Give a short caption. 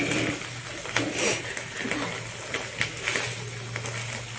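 Egg poli frying quietly on a flat pan over a gas stove, with a faint sizzle and scattered light scrapes and taps of a metal spatula against the pan.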